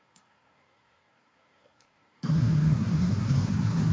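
Two faint clicks in near silence, then about two and a half seconds in the audio of the playing video clip starts abruptly: a steady low rumble under a noisy hiss, like street traffic.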